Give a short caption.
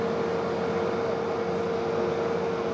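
Steady whine and hum of aircraft ground support equipment running beside a parked C-17A Globemaster III.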